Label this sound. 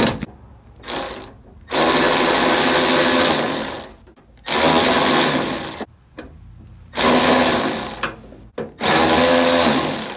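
power tool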